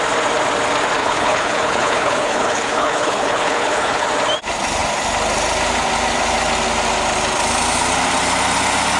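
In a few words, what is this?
car engine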